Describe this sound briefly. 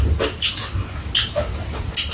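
Ramen noodles being slurped and chewed from bowls.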